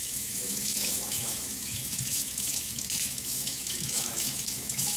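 Water running from a tap, a steady splashing hiss.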